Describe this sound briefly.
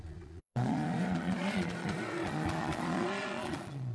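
Off-road 4x4 engines revving hard and dropping back under load, the pitch rising and falling again and again as they climb and crawl through the trial sections. The sound switches abruptly several times as one run cuts to the next.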